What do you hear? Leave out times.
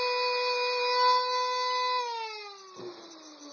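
Handheld rotary tool spinning a small sanding/polishing bit against the gun's body to smooth a rough cut: a steady high whine.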